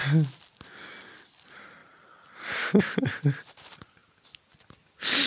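A man breathing and exhaling audibly close to the microphone, with a few short mumbled voice sounds in between.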